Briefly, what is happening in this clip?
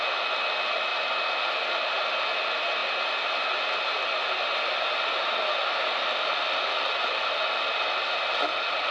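Weather alert radio's speaker giving steady static hiss.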